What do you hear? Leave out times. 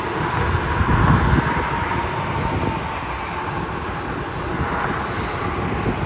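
Boeing 787-8 airliner taxiing, its twin turbofan engines running at low taxi power as a steady hum.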